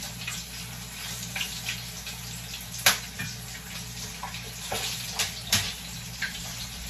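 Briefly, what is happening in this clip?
Chicken frying in a pot of hot oil: a steady sizzle, with a low hum underneath. A few sharp clicks and knocks sound over it.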